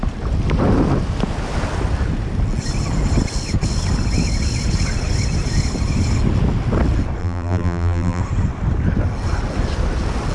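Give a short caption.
Wind buffeting the microphone over small waves washing in shallow surf.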